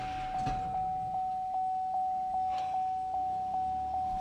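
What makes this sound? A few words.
warning chime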